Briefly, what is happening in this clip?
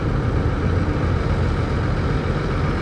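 Diesel engines of Shantui crawler bulldozers running steadily under load while pushing mud.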